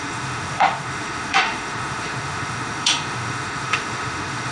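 Four short, sharp taps of fingers and chopped onion against a ceramic pot as the onion is spread out in oil, over a faint steady hum.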